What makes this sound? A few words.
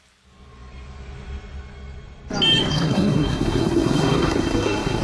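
birds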